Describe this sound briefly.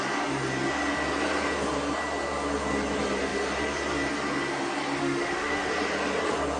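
Sanitaire SC886 upright vacuum cleaner running steadily as it is pushed over a rug: an even motor drone with a thin, steady whine above it.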